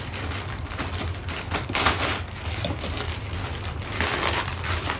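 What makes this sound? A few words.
plastic bag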